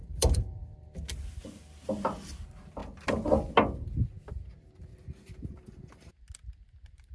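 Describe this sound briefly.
Ratchet tie-down strap being handled: nylon webbing rustling and sliding, with scattered clicks from the metal ratchet buckle.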